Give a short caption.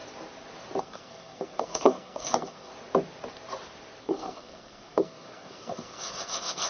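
A hand smoothing and patting sand in a clear plastic tub: scattered soft pats and taps.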